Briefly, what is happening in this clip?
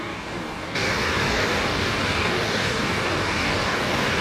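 Paella simmering in a flat paella pan on an electric hotplate: a steady hiss and crackle of the cooking rice and stock.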